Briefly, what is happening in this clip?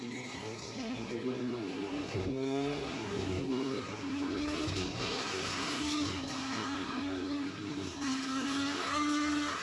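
Ford Falcon sedan doing a burnout: the engine is held at high revs with repeated brief dips and rises in pitch, over the squeal of the spinning rear tyres.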